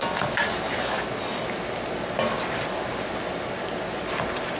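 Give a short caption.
Wooden spoon stirring chopped zucchini and shrimp in a frying pan, over a steady sizzle of frying.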